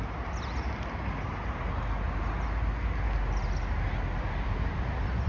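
Outdoor ambience: a steady low rumble with a few faint, high bird chirps.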